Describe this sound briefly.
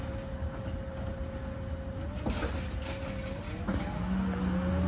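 Automated side-loader garbage truck working the curb.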